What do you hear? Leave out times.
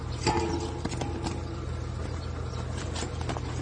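A steady low hum under scattered scratching and clicking.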